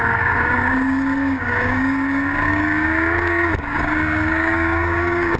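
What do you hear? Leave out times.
Racing sidecar outfit's engine running hard at high revs under race load.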